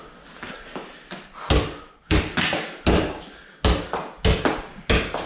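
Soccer ball being juggled on the knees and feet: a run of short thuds, one touch about every half second to second, starting about one and a half seconds in.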